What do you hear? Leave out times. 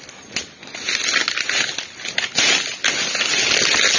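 Footsteps crunching and crackling through dry fallen oil palm fronds and leaf litter. A few scattered snaps come first.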